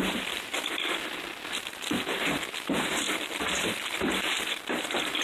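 Footsteps of a person walking, a soft step roughly every half-second to second, with rustling from the hand-held phone.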